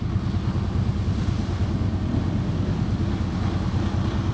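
ATV engines running with a steady low rumble as a four-wheeler drives through a shallow, watery mud pit, under a continuous rushing noise.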